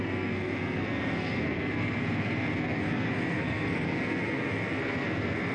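Tractor engine and drivetrain running steadily under load, heard from inside the cab while pulling a tillage implement: an even drone with a low hum and a hiss.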